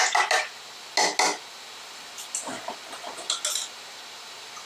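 Quick sharp taps of a flat paintbrush being knocked to flick splatters of paint: a rapid cluster of taps at the start, two more about a second in, then fainter, scattered taps around three seconds in.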